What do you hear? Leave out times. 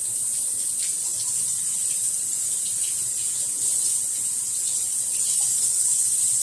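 Kitchen sink tap running in a steady stream while soapy hands are rinsed under it.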